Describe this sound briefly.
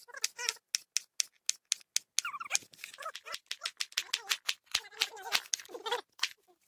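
Hot cooking oil in a kadhai crackling, with quick, irregular sharp pops.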